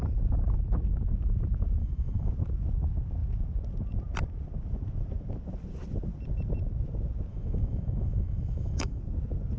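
Wind buffeting the microphone of a camera mounted on a parasail tow bar high in the air, a steady low rumble. Two sharp clicks stand out, one a little before the middle and one near the end.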